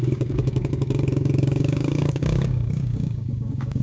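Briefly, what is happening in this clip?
Yamaha Moto-4 90cc ATV engine running steadily.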